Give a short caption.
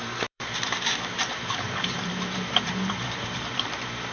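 A husky lapping milky food from a bowl: a steady run of small wet licking clicks.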